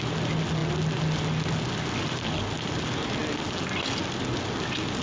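Dry brush fire crackling steadily, with scattered pops and one sharper crack about four seconds in.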